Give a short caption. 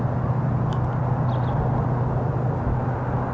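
Steady low hum under an even background hiss.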